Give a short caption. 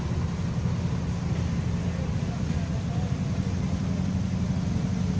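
Steady low rumble of street traffic and running car engines.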